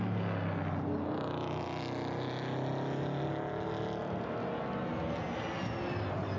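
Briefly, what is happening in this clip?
BMW M3 E92 race cars' V8 engines at racing speed, two cars close together. Their revs rise and fall over and over as the engine notes overlap.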